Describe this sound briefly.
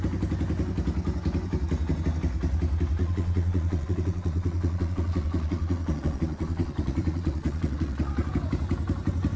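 Suzuki DR350's single-cylinder four-stroke engine idling steadily, with an even, rapid thumping from the exhaust.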